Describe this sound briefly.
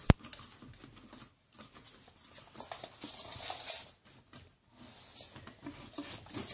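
A ferret tugging at a bag caught in a bedside drawer: irregular rustling and scrabbling.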